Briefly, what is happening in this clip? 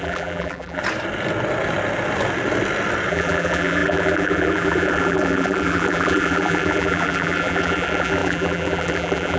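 HO-scale model train running along the track.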